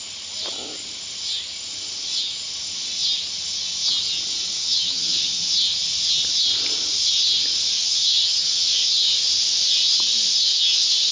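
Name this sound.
insects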